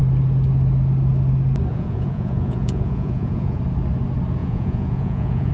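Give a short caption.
Road noise inside a moving car's cabin: a steady low rumble of engine and tyres.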